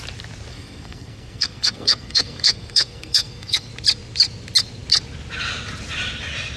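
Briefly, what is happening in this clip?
A bird calling.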